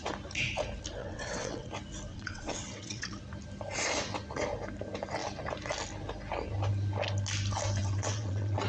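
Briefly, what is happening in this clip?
Close-miked chewing and biting of chicken curry and rice eaten by hand, with many quick mouth clicks.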